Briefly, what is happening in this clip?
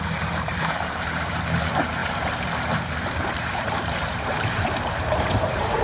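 Small plywood boat pushed by an electric trolling motor, moving through calm water: a steady wash of water that grows louder as the boat comes closer.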